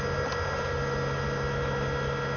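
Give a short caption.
Steady low electrical hum with a few faint constant tones above it and nothing else: background room tone with no handling or cutting sounds.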